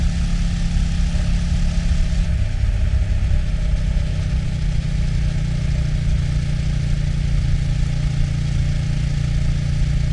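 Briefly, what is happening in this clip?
KTM 790 Duke's LC8c parallel-twin engine running through its stock exhaust at cruising speed.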